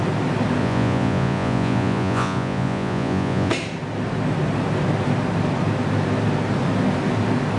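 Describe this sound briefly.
Steady rushing hum of a large floor fan, with two sharp clicks.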